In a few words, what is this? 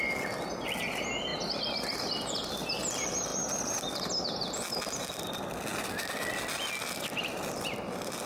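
bird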